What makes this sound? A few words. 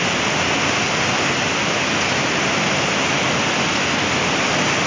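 falling water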